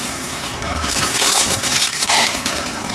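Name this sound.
cooking pot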